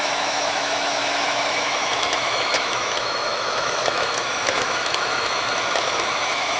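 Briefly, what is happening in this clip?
Heat gun blowing steadily, a rush of air with a steady hum from its fan motor, as it shrinks sublimation shrink wrap tight around a mug.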